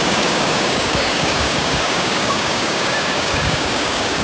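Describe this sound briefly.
Ocean surf breaking and washing over rocks along the shore, a steady hiss.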